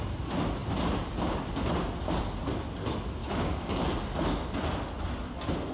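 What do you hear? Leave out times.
Southeastern Class 377 Electrostar electric multiple unit departing.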